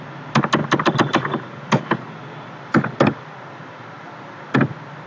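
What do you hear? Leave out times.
Computer keyboard keystrokes.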